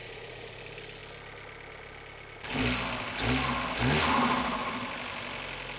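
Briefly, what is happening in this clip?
Opel Astra OPC's turbocharged four-cylinder engine idling steadily, running well again on new spark plugs, which cured its stalling fault.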